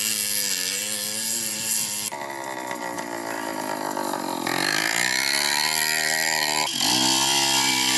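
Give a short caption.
Small petrol motorbike and scooter engines revving up and down hard. Several different machines are heard one after another, with abrupt changes between them.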